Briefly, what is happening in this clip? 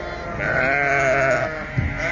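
A flock of Suffolk sheep and lambs bleating.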